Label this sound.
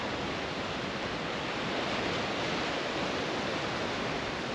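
ocean waves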